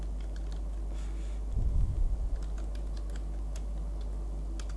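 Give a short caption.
Typing on a computer keyboard: irregular clusters of key clicks over a steady low hum.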